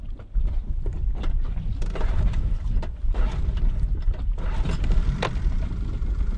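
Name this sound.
outboard motor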